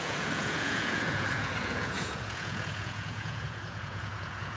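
Motor vehicle engine running with a steady low drone, over a haze of street traffic noise.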